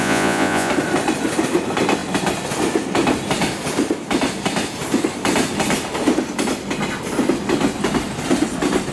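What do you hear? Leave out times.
Freight train of container wagons rolling past at speed, its wheels clattering in a steady rhythm over the rail joints.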